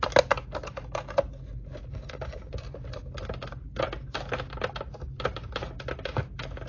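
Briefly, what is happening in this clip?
Rapid, irregular clicking and tapping of small screws, hand tools and plastic fan housing parts being handled and fitted, in bursts with short pauses, over a faint steady low hum.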